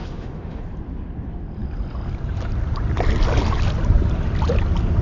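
Wind rumbling on the microphone of a bow-mounted kayak camera, over water lapping at the hull, with kayak paddle strokes splashing between about two and a half and three and a half seconds in.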